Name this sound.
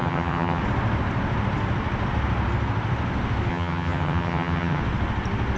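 motorcycle engine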